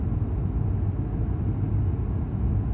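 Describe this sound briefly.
Airliner jet engines and rushing air heard inside the cabin from a window seat: a steady, loud low roar with a faint high whine held above it.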